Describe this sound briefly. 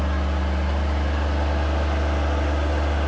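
Mini track loader's engine running steadily.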